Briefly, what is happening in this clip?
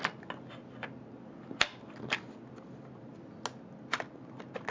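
Sharp metallic clicks and clacks of a .50 Beowulf AR-pattern rifle's upper and lower receivers being fitted together by hand: a dozen or so scattered clicks.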